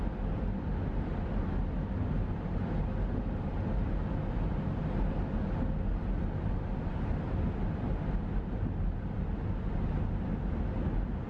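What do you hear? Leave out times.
Steady road noise of a car driving at speed through a highway tunnel, heard from inside the cabin: a continuous low rumble of tyres and engine that does not change.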